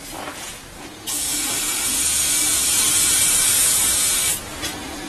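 WD-40 aerosol can spraying: one steady hiss lasting about three seconds, starting about a second in and cutting off sharply.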